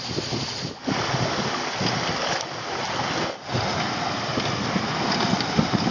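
Wind on the microphone and water rushing along the hull of a sailboat under way, a steady rushing noise that cuts out briefly twice.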